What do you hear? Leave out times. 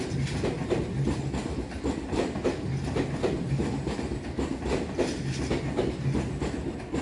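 KRL electric commuter train running past the platform.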